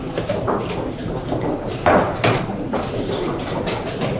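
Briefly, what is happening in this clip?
Wooden chess pieces set down on the board and the chess clock's buttons pressed as blitz moves are played: a run of short clicks and knocks.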